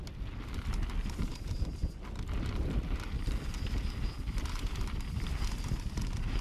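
Wind buffeting the action camera's microphone on a fast mountain-bike descent over dirt singletrack, with the bike and tyres rattling and knocking over the rough, loose trail and a few sharp clacks.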